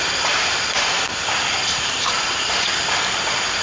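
Forest background with a steady high insect hum, crossed by a few sharp clicks, two close together about a second in, the second the loudest.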